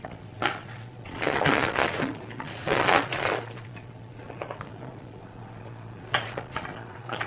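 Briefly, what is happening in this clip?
A paper feed sack of grain being pulled open and handled.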